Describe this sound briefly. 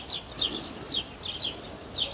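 Birds chirping.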